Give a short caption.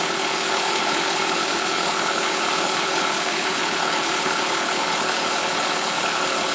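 A machine running steadily: an even hum with a constant hiss, holding one speed throughout.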